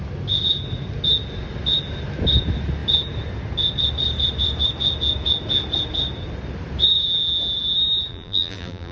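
A firefighter's guiding whistle blown as signals to a reversing fire-department van. It gives spaced short blasts, then rapid pips about three a second, then one long blast near the end, over the low running of the van's engine.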